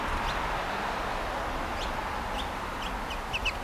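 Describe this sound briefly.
Small songbirds chirping around a backyard seed feeder: short, sharp chirps, scattered and now and then in quick runs of three or four, over a steady low background rumble.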